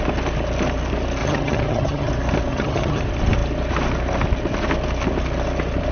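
Motorbike engine running steadily as the bike rides over a rough cobblestone track, with a constant low rumble and irregular knocks and clatter from the stones.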